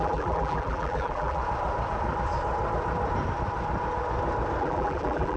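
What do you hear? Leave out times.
Vintage John Deere two-cylinder tractor engine running steadily under load with a fast, even putter while pulling a wagon.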